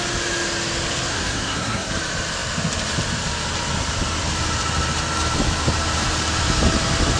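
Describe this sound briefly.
New Holland T7.315 tractor's six-cylinder diesel engine running as it drives up the road.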